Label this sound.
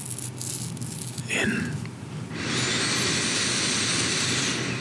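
breathing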